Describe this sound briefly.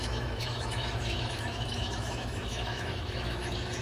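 Steady trickle of running water with a low hum underneath, typical of a vivarium's pump-fed water feature.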